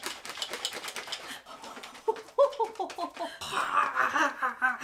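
A plastic protein shaker bottle with soy milk inside, shaken hard, giving a fast run of rattling strokes for about two seconds. Then two women laugh and shout excitedly, with one high squeal.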